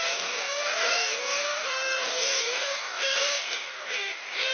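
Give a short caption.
Several radio-controlled model racing cars lapping together, their high-pitched motors buzzing and sweeping up and down in pitch as they speed up and slow through the corners, one over another.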